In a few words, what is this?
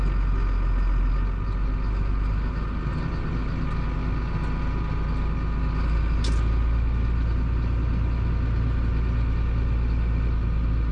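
truck engine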